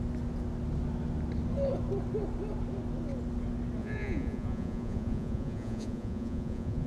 Recording near two tennis courts in Cobb County Rhyne Park. Games were being played quietly in both courts. A low hum emanates from the green electrical box behind the microphones. Other various sounds can be heard from around the area.
[Tascam DR-100mkiii & Primo EM-272 omni mics]